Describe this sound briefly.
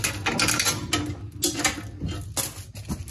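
A steel safety chain and padlock rattling and clinking against a car's front suspension as they are unhooked from the removed coil spring and lower control arm, with knocks of loose metal.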